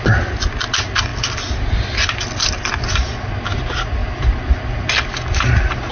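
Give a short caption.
Razor knife cutting slits into foam board: a run of short, irregular scratchy cuts and clicks.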